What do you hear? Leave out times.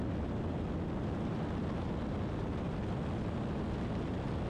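Steady drone of a Christen Eagle biplane's engine and propeller with rushing air, heard from inside the cockpit, holding an even level throughout.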